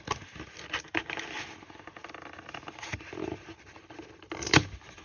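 Fingers scratching and picking at packing tape on a cardboard box, a run of small irregular scrapes and clicks with one sharper, louder click near the end.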